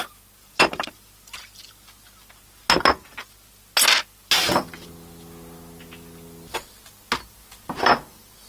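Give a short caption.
Rusty metal coffee grinder parts clinking and knocking as they are handled and set down.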